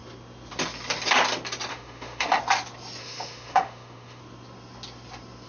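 Makeup products being picked up and handled: a few short clicks and knocks of containers, the loudest about a second in, over a low steady hum.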